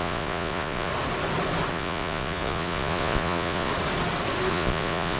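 Rain falling steadily: an even hiss with a few sharper drop hits now and then.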